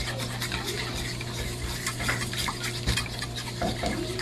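Chopsticks stirring beaten egg in a small frying pan, the tips scraping and clicking quickly and irregularly against the pan as the egg is scrambled into fine curds. Faint, with a steady low hum beneath.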